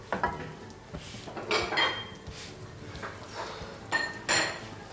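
A serving ladle knocking and scraping against a metal cooking pot as food is ladled out: several separate clinks, each with a short metallic ring, the loudest about four and a half seconds in.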